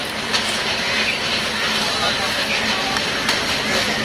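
WDM-3A Alco diesel locomotive approaching at low speed, its engine giving a steady low hum under the general rumble of the train, mixed with scattered voices of people by the line.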